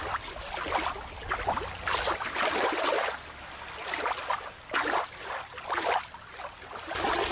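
Water splashing and sloshing in irregular bursts, with a couple of sharper splashes near the end.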